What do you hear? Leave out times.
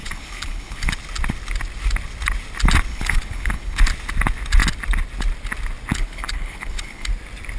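Running footsteps through tall dry grass and brush, a quick uneven run of footfalls with vegetation brushing past, over a low rumble of wind on the body-worn microphone.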